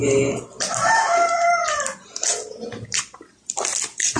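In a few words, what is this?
rooster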